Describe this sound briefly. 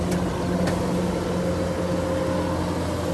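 Kubota DC-105X combine harvester running steadily while harvesting rice.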